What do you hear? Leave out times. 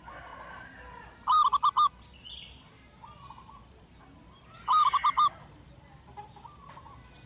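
Zebra dove singing.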